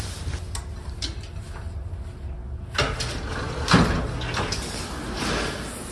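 Footsteps and handling noise while walking through an enclosed pedestrian skyway, over a steady low rumble, with a sharp knock about three and a half seconds in.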